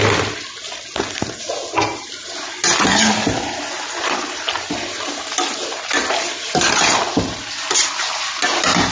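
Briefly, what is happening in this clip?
A utensil stirring diced bell peppers and chicken in a stainless steel pan, with irregular scrapes and clinks against the metal, over a steady sizzle of the food frying.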